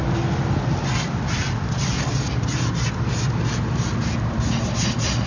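Writing with a fingertip on a surface: a run of short, irregular rubbing strokes, over a steady low rumble.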